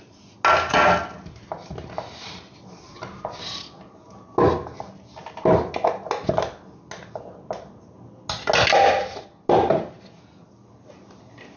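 Clear plastic food processor bowl and lid being handled on a counter: about half a dozen separate knocks and clatters as it is opened and the dough is lifted out.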